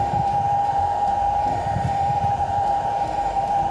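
Hand-held hot-air blower running steadily with a high whine over its rushing air, drying freshly applied leather filler.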